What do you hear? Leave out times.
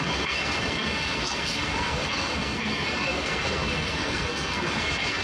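Indian Railways LHB passenger coaches rolling past.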